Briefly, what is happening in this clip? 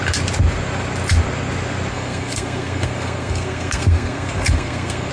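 A few short, soft taps and knocks from hands and paper being handled and pressed onto a cutting mat, spaced apart over quiet room tone.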